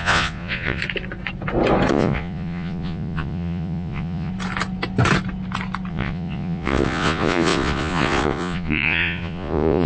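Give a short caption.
Scattered clicks, knocks and rustles of salad being mixed and food containers handled.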